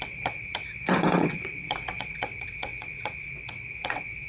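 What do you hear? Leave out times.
Scattered sharp clicks and clatter of crocodile clips, wires and components being handled on a workbench.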